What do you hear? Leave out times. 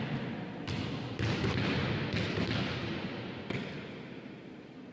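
Volleyball being served, passed and set: sharp slaps of hands on the ball at irregular intervals, each ringing out in a large gymnasium's echo.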